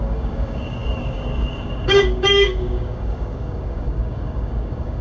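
A vehicle horn sounding two short toots in quick succession, over a steady low rumble of engine and road noise.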